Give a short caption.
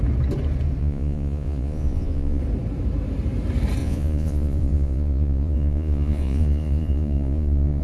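Road noise inside a moving car: a steady low rumble of engine and tyres.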